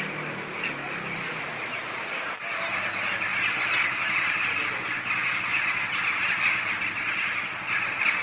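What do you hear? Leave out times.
A large flock of birds calling together in a dense, continuous chatter as they gather at dusk before roosting.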